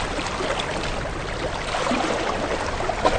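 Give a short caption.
Small waves washing in and running back on a shore, rising and falling in a loose rhythm.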